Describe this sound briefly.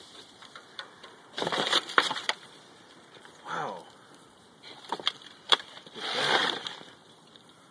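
Handling noises from lifting a smoked turkey out of a steel drum smoker into an aluminium foil roasting pan: scattered sharp clicks and knocks and several short rustling, crinkling bursts.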